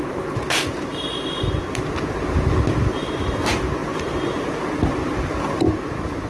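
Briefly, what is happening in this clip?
Paperback children's picture books being handled and flipped through in a cardboard box: irregular light knocks and taps of covers and pages against each other and the box, over a steady low rumble of handling noise.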